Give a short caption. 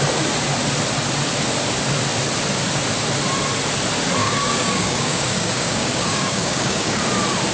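Steady rush of fast-flowing river water and a small waterfall, an even hiss that does not change.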